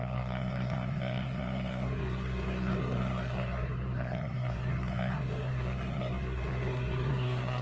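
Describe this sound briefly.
Tractor diesel engine held at steady high revs through a tall straight exhaust stack while the tractor spins in tight circles.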